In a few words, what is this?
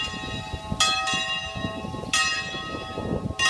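church bell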